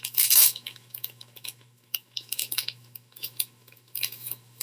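Clear plastic sleeve crinkling and paper rustling as a small zine is handled and opened. A louder rustle comes about half a second in, followed by scattered soft crinkles.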